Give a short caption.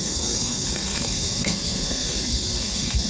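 Steady high-pitched drone of summer insects over a low rumble of wind on the microphone.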